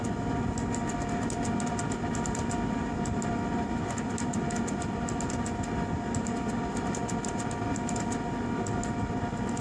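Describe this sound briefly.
Laptop keyboard typing: quick runs of keystrokes with short pauses between them, over a steady faint hum.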